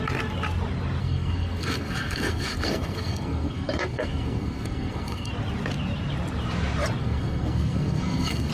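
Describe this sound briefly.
Meat cleaver chopping a whole raw chicken into pieces on a round wooden chopping board: sharp knocks of the blade striking the wood.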